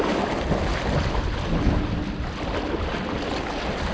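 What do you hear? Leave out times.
Wind buffeting the microphone with a heavy, fluttering rumble, over small waves lapping at a rocky shoreline.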